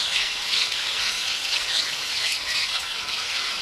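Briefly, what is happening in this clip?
A large colony of cliff swallows calling all at once as they swarm around their mud nests: a dense, unbroken chatter of many overlapping short, high squeaks, each sliding downward in pitch.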